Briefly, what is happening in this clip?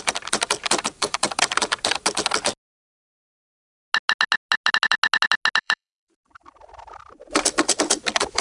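Keyboard typing in three bursts of key clicks.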